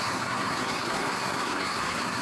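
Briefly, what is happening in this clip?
John Deere 7810 tractor's 8.1-litre six-cylinder turbo diesel running steadily as the tractor drives and turns.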